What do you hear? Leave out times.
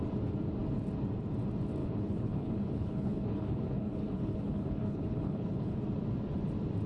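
Cabin noise of a Boeing 777-300ER rolling out on the runway after landing, heard beside its GE90 engine.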